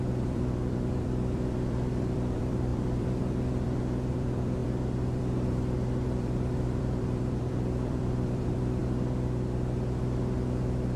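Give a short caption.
Beechcraft G36 Bonanza's six-cylinder engine and propeller running at a steady drone in flight, heard inside the cabin, with no change in pitch or level.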